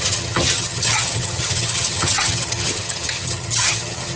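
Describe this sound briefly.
Wooden spatula stirring and scraping egg-coated rice around a pan as it fries.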